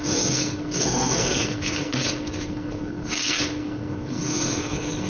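A pen drawn along a ruler on pattern paper: several short, faint strokes, with a light tap a little under two seconds in.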